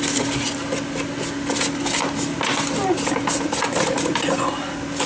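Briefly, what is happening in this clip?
Paper rustling and the light clicks and taps of plastic ink pads and craft tools being handled on a cutting mat, over a steady low hum.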